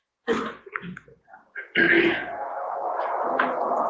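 A person coughing and clearing their throat in short bursts, the loudest about halfway through. After that comes a steady background hiss of room noise.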